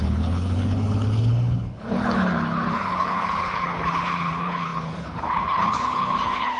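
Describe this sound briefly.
A Ford Sierra's Scorpio Cosworth 2.9-litre 24-valve V6 revs up hard as the car pulls away.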